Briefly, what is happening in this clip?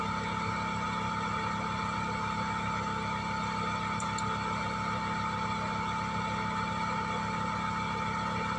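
Steady hum of a small electric motor running at constant speed, with a continuous high whine over a low drone.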